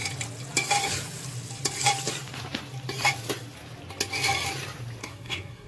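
A steel spoon stirring and scraping thick mutton liver masala in an aluminium pressure cooker, with sizzling and irregular clinks of metal on metal. A steady low hum runs underneath.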